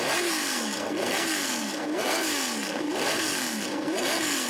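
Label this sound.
race car engine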